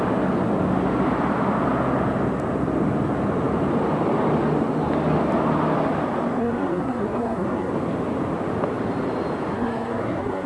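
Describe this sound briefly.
Steady outdoor background noise through a camcorder microphone.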